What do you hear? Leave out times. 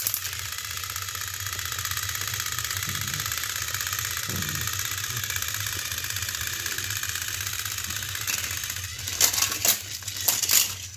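Battery-powered Thomas & Friends toy engines whirring and rattling as their motors drive geared wheels along plastic track, two engines pushing against each other.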